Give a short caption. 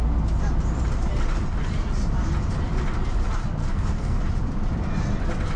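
Steady drone of a Volvo B9TL double-decker bus cruising at an even speed, heard from inside the cabin: engine and road noise with no gear changes or sudden events.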